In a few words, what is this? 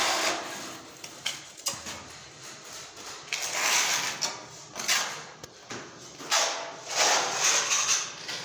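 putty knife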